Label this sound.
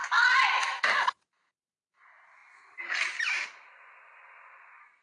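human voice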